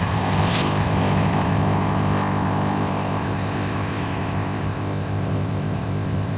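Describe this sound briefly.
Diesel engines of a sugarcane harvester and the tractor pulling a cane transporter running steadily, a constant low drone, as the harvester loads chopped cane into the bin.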